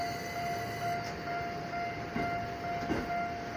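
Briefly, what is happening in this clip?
Tokyo Metro Ginza Line 1000-series train rolling slowly over a level crossing, its wheels clacking over the rail joints.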